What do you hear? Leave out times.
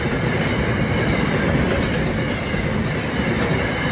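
Empty container flat wagons of a freight train rolling past: a steady loud rumble of steel wheels on rail with fast clickety-clack, and a steady high ringing tone on top.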